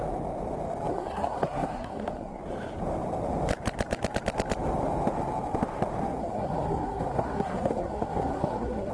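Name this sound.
paintball marker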